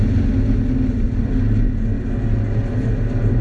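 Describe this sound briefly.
Scion FR-S's 2.0-litre flat-four engine pulling hard at track speed, heard from inside the cabin over steady road and tyre noise. Its pitch climbs under acceleration several times, with a fitted drop-in intake filter and a stage 1 tune.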